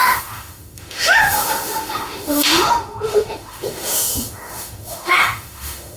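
Young children's voices: several short cries and exclamations with quiet gaps between them.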